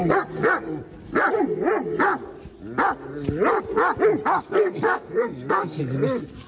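Large dogs barking repeatedly, about two barks a second.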